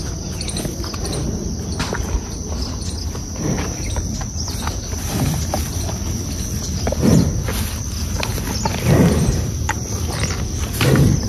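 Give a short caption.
Water buffaloes moving on foot as they are led.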